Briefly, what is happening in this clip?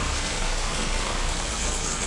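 Heavy rain falling on a street, a steady, even hiss.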